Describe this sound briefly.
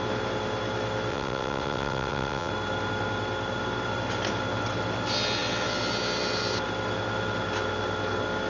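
Thickness planer and dust collector running steadily with a constant hum.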